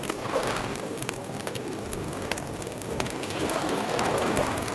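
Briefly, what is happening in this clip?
Wood fire in a fireplace crackling: a dense run of small pops and snaps over a steady hiss, swelling a little at times.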